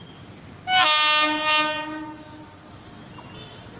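Horn of an approaching WAP-7 electric locomotive: one blast of about two seconds on a single steady note, starting loud with a second swell before it fades away.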